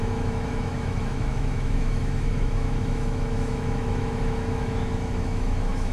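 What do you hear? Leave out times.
Steady mechanical hum with a constant tone and an even hiss.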